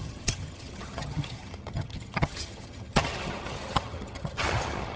FAVU, údolní, Brno, Česká republika - DESTRUKCE - studentský workshop
záznam z dílny na FAMU o konstruktivní destrukci. verze 1.